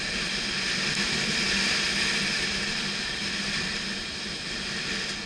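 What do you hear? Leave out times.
BMW F 650 GS motorcycle riding steadily along a gravel road.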